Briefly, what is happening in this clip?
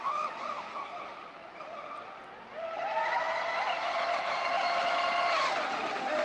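High-pitched motors of radio-controlled model speedboats running flat out across the water.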